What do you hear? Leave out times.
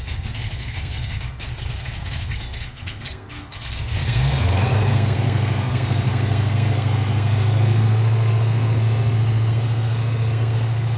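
Chevy Nova engine with a new Quick Fuel Brawler carburetor, intake and valve covers, running on its first start-up in a long while.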